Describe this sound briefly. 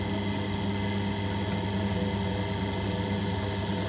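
Bench drill running with a 22 mm carbide-tipped (TCT) hole saw cutting through 5 mm angle iron.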